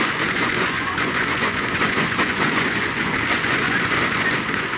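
Fireworks display: a dense, steady crackling of many rapid small pops as shells burst into showers of sparks overhead.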